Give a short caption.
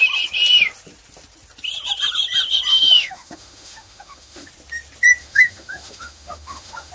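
A gundog whistle blown as a recall signal at feeding time: two long, steady, high blasts.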